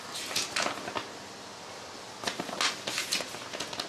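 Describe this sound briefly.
Paper rustling and crinkling as an instruction sheet is unfolded and handled, in short crackly bursts after a brief silence, over quiet room tone.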